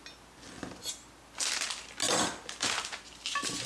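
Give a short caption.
Dishes and a chef's knife clattering on a kitchen countertop.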